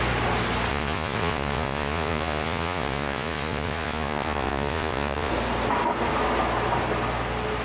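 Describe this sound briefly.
Yellow Network Rail Class 73 locomotive running through and pulling away, a steady engine drone with wheels on the track, easing off a little as it recedes.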